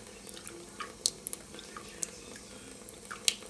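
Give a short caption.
A thin trickle of water from a kitchen faucet falling into a stainless steel sink, heard as irregular drips and small splashes, over a faint steady hum.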